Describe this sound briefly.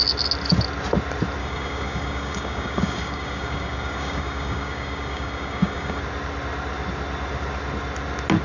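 A baby raccoon playing with small toys: a toy rattling in short bursts.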